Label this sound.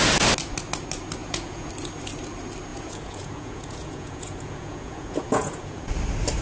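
egg peeling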